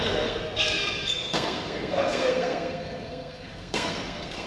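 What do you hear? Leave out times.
Voices talking in a large, echoing sports hall, with a few sharp knocks scattered through.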